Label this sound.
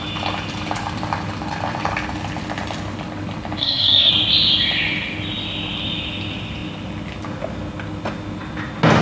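pouring water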